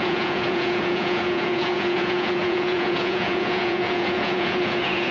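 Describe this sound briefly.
Corrugated paperboard stacker and its belt conveyors running, a steady, unbroken mechanical din with a constant hum.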